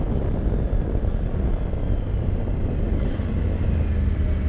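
Heavy wind rush on the microphone from a Triumph Tiger 900 three-cylinder motorcycle slowing from about 100 km/h while shifting down from fifth to second, with the engine running under the wind. Near the end the wind eases and a steady engine tone comes through.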